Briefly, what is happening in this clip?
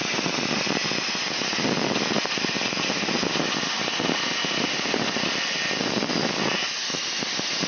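Angle grinder cutting into a ball bearing to get it off.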